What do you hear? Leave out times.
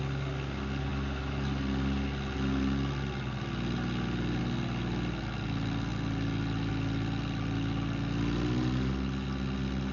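Diesel tractor engines of a Mahindra 575 and a Swaraj 744 running hard under heavy load, pulling against each other in a tractor tug-of-war.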